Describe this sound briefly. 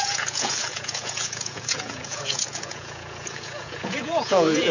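Voices of people unloading packages from a car boot, with scattered knocks and rattles of boxes and bags being handled over a steady low hum.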